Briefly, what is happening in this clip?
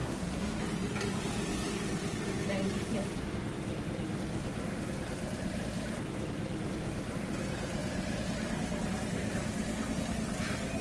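Liquid nitrogen pouring from a dewar's screw-on withdrawal head into a stainless steel container.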